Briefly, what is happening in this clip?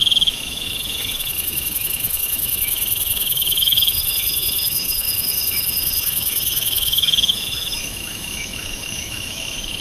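Night woodland animal sounds, sped up fourfold.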